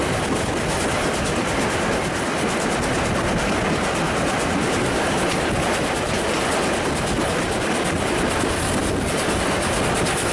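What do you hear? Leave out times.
South Australian Railways 620-class steam locomotive 621 working hard up a 1 in 45 grade with a five-carriage train. Its exhaust and the train's running noise are heard from an open window of a wooden passenger carriage as a loud, steady, dense noise.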